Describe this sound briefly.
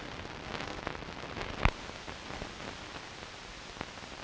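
Hiss and crackle of an old 1930s film soundtrack.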